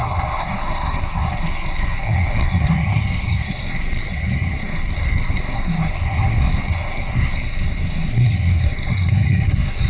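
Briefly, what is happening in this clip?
A steady low engine drone, muffled as heard by a camera underwater.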